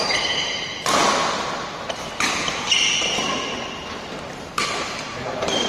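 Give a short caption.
Badminton rackets striking the shuttlecock in a doubles rally.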